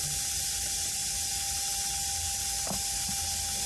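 Steady background hiss with a faint constant hum, and one soft click about three seconds in.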